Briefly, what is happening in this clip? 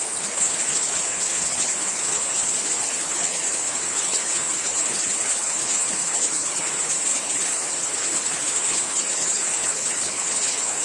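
Heavy rain pouring steadily onto trees and leaves: a constant dense hiss with no thunder.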